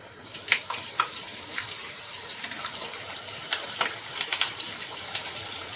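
A malai kofta ball deep-frying in hot oil in a kadhai: a steady sizzling hiss with frequent sharp crackles and pops.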